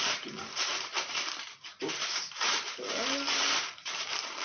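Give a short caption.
Brown paper envelope rustling and crinkling in the hands as it is opened and searched through, with irregular sharp crackles throughout.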